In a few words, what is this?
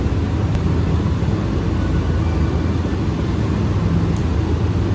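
train doors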